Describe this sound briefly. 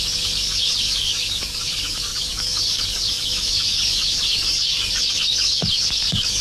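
Wild desert soundtrack.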